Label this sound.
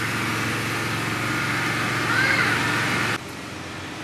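machinery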